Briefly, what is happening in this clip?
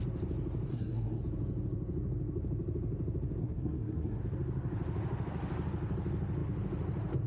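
CFMoto 300SS single-cylinder engine idling steadily at a standstill, while cars pass close by several times in swells of tyre and engine noise.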